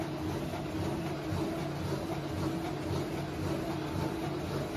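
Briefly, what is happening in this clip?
SCL-series jumbo roll-to-sheet paper cutting machine running, cutting paper into sheets and conveying them on belts. It makes a steady hum with a regular low clatter.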